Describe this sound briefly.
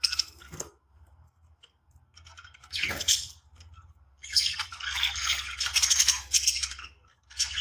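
Budgerigars chirping and warbling.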